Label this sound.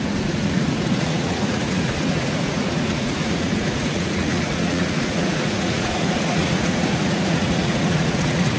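background noise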